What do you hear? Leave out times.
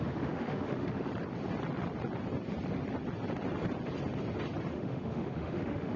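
Steady rush of wind buffeting the microphone at an open window of a moving passenger train, over the rumble of the train running across a steel truss rail bridge.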